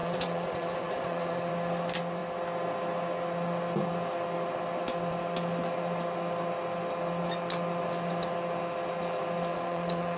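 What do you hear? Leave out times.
Scattered small clicks and taps of fingers handling plastic parts and connectors inside an opened laptop case, over a steady low electrical hum.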